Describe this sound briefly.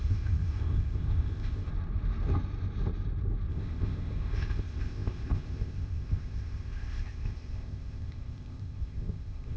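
Heavy wind rumble on an action camera's microphone, mixed with rushing water, as a wingfoil board flies on its foil.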